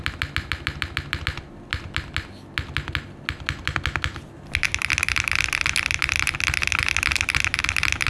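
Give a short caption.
Rapid key-mashing on a Dots87 mechanical keyboard with Briny switches, a PC plate and GMK Oblivion keycaps.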